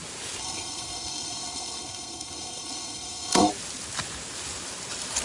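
Compound bow shot: a single sharp crack of the string releasing, with a brief ringing thrum after it, about three and a half seconds in.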